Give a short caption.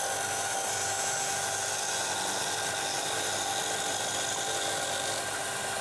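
Ryobi bench belt and disc sander running steadily with a whirring motor, as a piece of pallet wood is pressed against its sanding disc.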